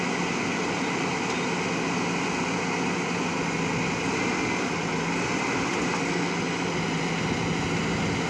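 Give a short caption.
JCB 3DX backhoe loader's diesel engine running steadily as the backhoe arm digs.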